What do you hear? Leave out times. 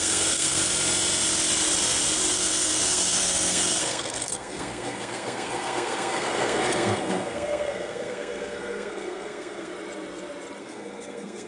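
Metal cutoff saw with a 5 hp Baldor three-phase motor cutting through square steel tubing, a loud high grinding hiss.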